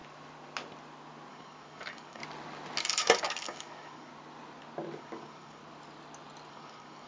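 Handling noise with a metal rattle: a single click about half a second in, then a burst of rapid metallic clicking and rattling lasting about a second, about two and a half seconds in. A few lighter taps follow, over a faint steady hum.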